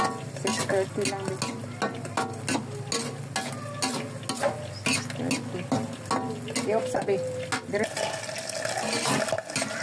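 Spatula scraping and knocking against a metal wok as noodles and vegetables are stir-fried, about two strokes a second over a steady sizzle. The sizzle grows louder near the end.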